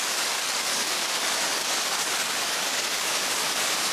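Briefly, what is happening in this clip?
Heavy rain pouring down in a steady, dense hiss, drumming on the surface of a swimming pool and on the surrounding jungle trees.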